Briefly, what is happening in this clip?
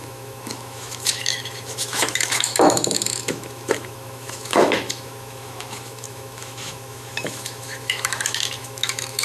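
Aerosol spray-paint cans hissing in short bursts, mixed with the clink and clatter of metal lids and bowls being set down and lifted on the painting.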